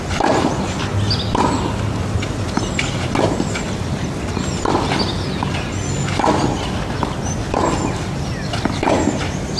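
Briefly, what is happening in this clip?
Tennis ball hit back and forth in a baseline rally on a clay court.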